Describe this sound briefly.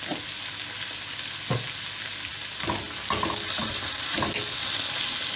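Chickpeas, carrots and tomato sizzling steadily in a frying pan with a little water, while a wooden spoon stirs them, scraping and knocking against the pan now and then.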